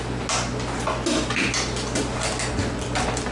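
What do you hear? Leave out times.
A pet-door flap tapping and rattling as a dog pushes its head and body through it.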